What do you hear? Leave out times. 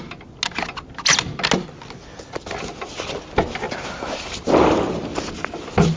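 Scattered light clicks and knocks with short spells of rustling: a rifle being handled on a shooting bench as the shooter settles in behind it. No shot is fired.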